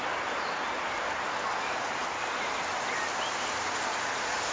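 Slovenian Railways class 312 Siemens Desiro electric multiple unit approaching slowly, a steady rushing of wheels on rail and running gear, with faint bird chirps over it.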